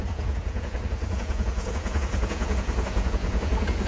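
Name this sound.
steam train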